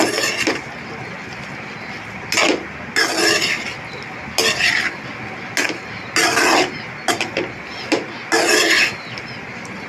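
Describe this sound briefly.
Metal slotted spoon stirring and scraping diced potatoes and spices around an aluminium karahi.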